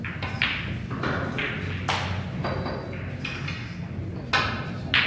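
Snooker hall room sound: a steady low hum with scattered short clicks and knocks. Two sharper clicks come about four and a half seconds in.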